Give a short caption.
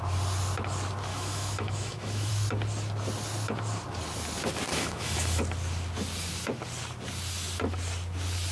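Small air pump feeding a homemade smoke machine during an intake vacuum-leak smoke test, running with a steady low hum.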